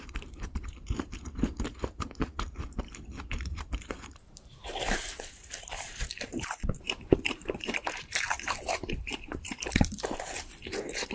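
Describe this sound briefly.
Close-miked chewing and crunching of chocolate-topped donuts, a dense run of small crisp clicks.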